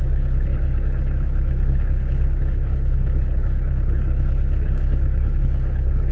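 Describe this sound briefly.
Excavator's diesel engine idling steadily, a constant low rumble with no change in revs.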